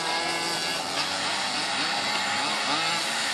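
Several tuned two-stroke Mobylette mopeds with Polini 74 cc kits racing together on a dirt track, their engines running at high revs. In the second half, one engine revs up and down.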